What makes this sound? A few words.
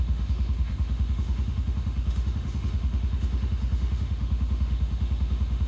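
motorcycle engine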